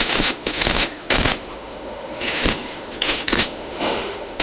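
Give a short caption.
Stick (arc) welding: the electrode arc crackling and sizzling.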